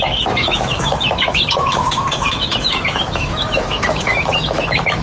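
Young chickens peeping over and over as they feed, with many sharp ticks of beaks pecking in a metal bowl, and one lower drawn-out call about two seconds in.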